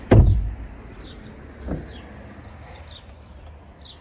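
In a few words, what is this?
bird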